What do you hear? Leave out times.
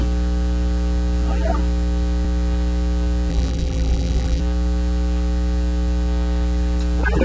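Steady electrical mains hum with a ladder of evenly spaced overtones, running at an even level.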